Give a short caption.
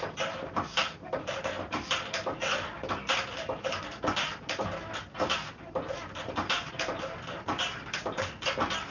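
Mini stepper in use, its pedals squeaking and clicking in a steady rhythm with each step.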